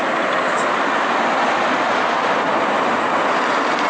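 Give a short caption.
Street traffic: trucks and cars driving past with steady road and tyre noise.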